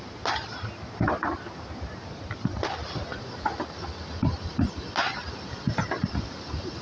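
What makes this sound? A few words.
firecracker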